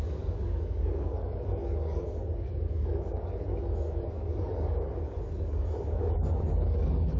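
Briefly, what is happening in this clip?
A steady low rumble with faint, indistinct voices in the background.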